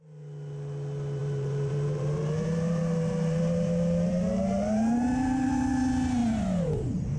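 FPV quadcopter's brushless motors and propellers whining as heard from its onboard camera, the pitch following the throttle. It swells in just after the start, rises about five seconds in, falls sharply about seven seconds in, then climbs again.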